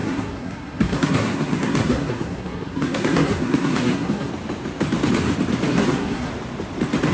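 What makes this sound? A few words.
freight train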